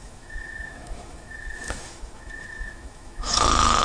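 A man snoring while asleep in a chair: quiet breathing, then one loud snore near the end.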